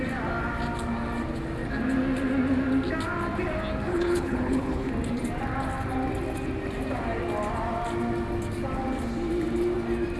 National Taiwan Museum, Taipei City - Protest
Opposition to nuclear power, Protest
Sony PCM D50+ Soundman OKM II
27 April